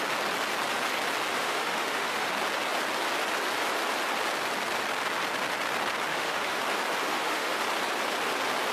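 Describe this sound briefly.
Longboard wheels rolling at high speed down smooth asphalt: a steady, unbroken rushing noise.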